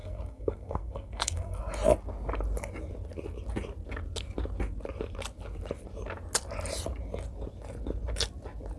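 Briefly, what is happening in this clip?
Close-miked chewing and wet mouth sounds of someone eating rice and curry by hand: a steady stream of small clicks and smacks, with a few louder ones.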